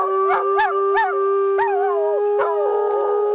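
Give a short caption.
Two wolf-like dogs howling together.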